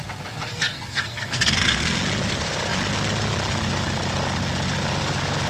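Propeller aircraft engine: a few irregular sharp clicks, then the engine noise comes up about one and a half seconds in and runs as a steady drone.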